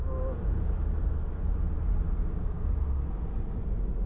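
Car driving along a road: a steady low rumble of engine and tyres.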